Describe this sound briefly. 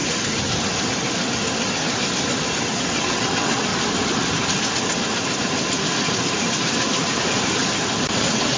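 V-22 Osprey tiltrotor's engines and rotors running steadily: a steady rushing noise with a thin, constant whistle-like tone.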